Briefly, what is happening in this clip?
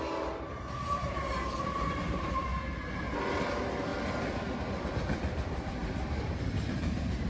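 Freight train locomotive horn sounding at a grade crossing.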